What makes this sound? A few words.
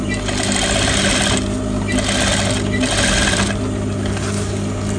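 sewing machine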